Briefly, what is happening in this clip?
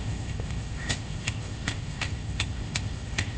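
A dog chewing at a thick rope swing.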